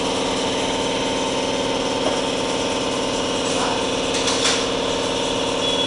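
A small engine running steadily, with a short hiss about four seconds in.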